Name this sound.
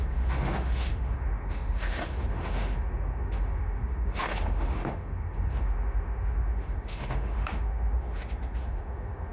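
page turning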